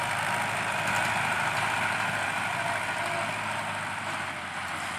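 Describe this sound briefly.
Ford 6640 tractor's diesel engine working hard under load, pushing soil with its front blade, with a loud, harsh exhaust note.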